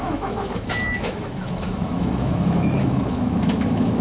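A city bus's diesel engine heard from inside the cabin, pulling forward in slow traffic, its running sound growing louder over the last couple of seconds. About a second in there is a sharp click with a short high beep.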